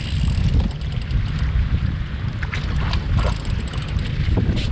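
Wind rumbling on the microphone aboard a small boat at sea, over the wash of the water, with a few faint clicks scattered through.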